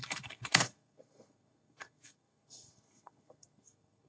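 Computer keyboard typing: a quick burst of keystrokes in the first second, then a few scattered faint clicks.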